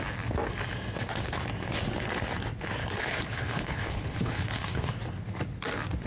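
Crinkling and rustling of laminated vellum placeholder notes and a clear plastic binder pocket as they are handled and slid into the pocket, in irregular crinkles throughout.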